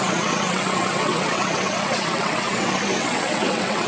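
Steady background hum of motor-vehicle engines and traffic, with a thin high whine above it that dips in pitch every couple of seconds.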